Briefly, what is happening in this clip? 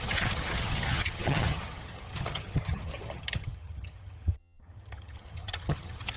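A felled spruce coming down.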